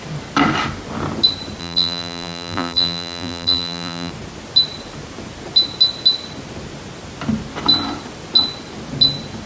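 AEG washing machine control panel beeping briefly, about a dozen short high beeps, once for each turn of the program dial or press of an option button while settings are being changed. A soft knock about half a second in.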